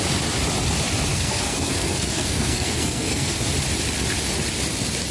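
Water running steadily in a man-made stream, a loud, even rush.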